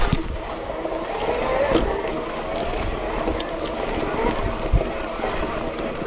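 Hardtail mountain bike ridden over a wet, muddy trail: tyres rolling through mud and puddles and the bike rattling and knocking over bumps, with wind rushing over the camera microphone. A sharp knock stands out near the start, where it is loudest.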